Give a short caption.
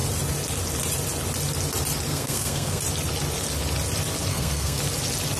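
Sliced onions sizzling steadily in hot oil in a stainless steel kadai, stirred with a metal spatula that clicks and scrapes against the pan now and then. A steady low hum runs underneath.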